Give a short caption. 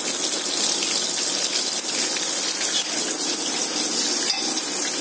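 Curry leaves frying with mustard seeds and split dals in hot sesame oil, a tempering: a steady sizzle.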